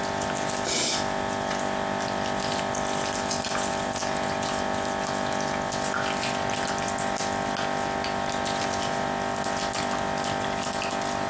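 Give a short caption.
Jack Russell terrier chewing a raw squirrel carcass.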